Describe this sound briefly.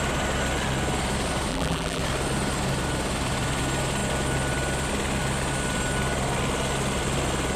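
Light turbine helicopter running on the ground with its main rotor turning: a steady low rotor hum with a thin, high turbine whine over it, unchanging throughout.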